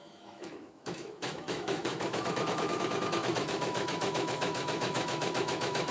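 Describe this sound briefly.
CNY computerized embroidery machine stitching, its needle mechanism making a fast, steady rattle over a motor whine.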